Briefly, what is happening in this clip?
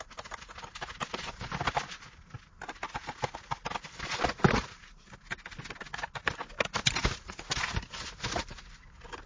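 Irregular clicks, taps and short scrapes of hand work on a workbench.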